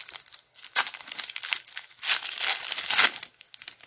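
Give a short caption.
Foil wrapper of a trading-card pack being torn open and crumpled.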